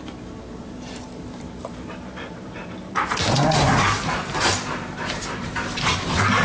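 Two Bernese mountain dogs, an adult and a four-month-old puppy, playing: panting, with two louder bouts of dog noise, one about halfway through and one near the end.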